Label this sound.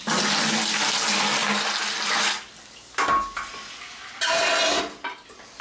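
pouring water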